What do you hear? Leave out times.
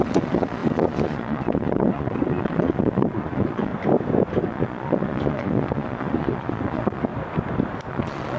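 Gusting wind buffeting the camera's microphone, a continuous rumbling roar that swells and drops with the gusts.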